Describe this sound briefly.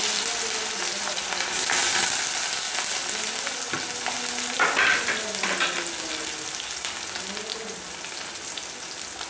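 Sliced onions frying in hot oil in a metal kadai: a steady crackling sizzle.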